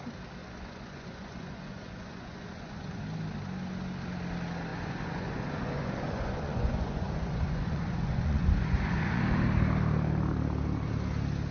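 A motor vehicle's engine running, growing steadily louder with rising tyre hiss to a peak about three-quarters of the way in, then easing off: a vehicle passing close by on the road.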